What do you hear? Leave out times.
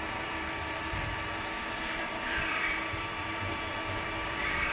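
CNC turning lathe running with a steady hum of several tones while its tool turret is jogged toward the bar.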